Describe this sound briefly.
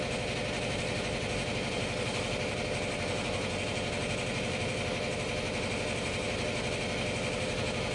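A motor running steadily with an even, unchanging hum.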